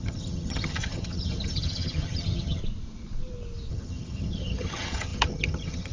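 Outdoor ambience dominated by an uneven low rumble that swells and fades, typical of wind buffeting the microphone. Scattered light clicks and a few short high chirps sound through it.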